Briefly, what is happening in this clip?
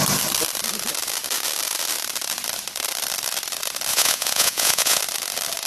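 Ground fountain firework spraying sparks.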